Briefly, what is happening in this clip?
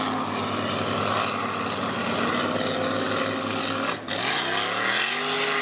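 High-horsepower racing boat engines running at full throttle: a loud, continuous drone.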